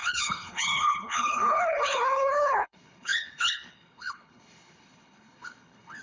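A husky puppy and an adult husky-type dog howling together in wavering, bending cries that stop abruptly about two and a half seconds in. Then a puppy gives a string of short, high yips.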